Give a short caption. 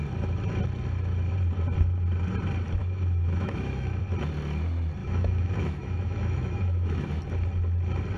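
Racing quad's (ATV) engine running steadily under throttle through the off-road trail, heard close up from a camera mounted on the quad, with a couple of short knocks from the machine hitting bumps.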